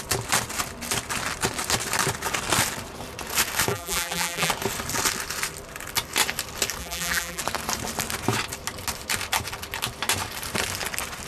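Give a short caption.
Thin black plastic mailer bag crinkling and crackling as hands tear it open and pull it off a long cardboard box, in irregular rustles and rips.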